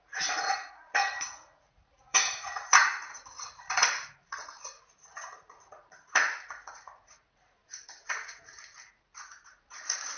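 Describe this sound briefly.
A puppy at a metal food bowl, the bowl clattering and scraping on a tiled floor in irregular bursts, with a short metallic ring in many of them.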